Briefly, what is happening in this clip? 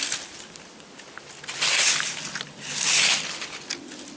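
Footsteps crunching through dry leaf litter.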